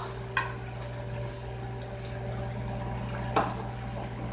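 A metal spoon clinking against a ceramic plate as a salad is tossed: two sharp clicks half a second apart early on, and a softer one about three and a half seconds in, over a steady low hum.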